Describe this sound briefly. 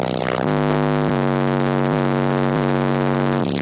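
Hip-hop bass played loud through an MTX MXS-1204 12-inch subwoofer driven by a Sony Xplod XM-1902GX amplifier.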